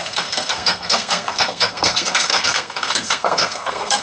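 Fast, irregular clicking and tapping with a hiss: workshop sounds of people moving about, played back sped up under a time-lapse.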